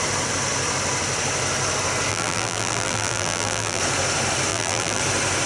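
Carbureted small-block Chevy V8 idling steadily, its idle mixture being leaned out.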